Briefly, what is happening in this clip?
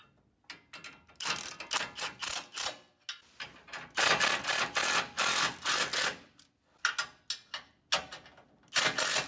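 Milwaukee cordless impact wrench driving bolts up into a truck frame: many short bursts of rapid hammering, stopping and starting as each bolt is run in and snugged.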